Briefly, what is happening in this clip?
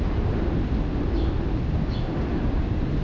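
Steady low rumble of wind and road noise picked up by a microphone on a bicycle riding down a city street.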